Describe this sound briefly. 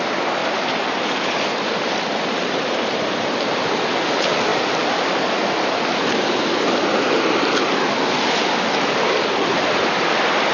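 River in flood.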